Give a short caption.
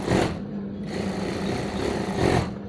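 Industrial lockstitch sewing machine stitching gathers into chiffon with a gathering foot. It runs in three short spurts with brief stops between them. The motor hums steadily through the pauses.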